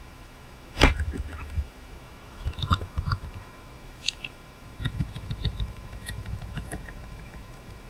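Computer keyboard keys being pressed in scattered light clicks as a name is deleted and retyped, with one sharp, much louder click about a second in and a brief rustle right at the start.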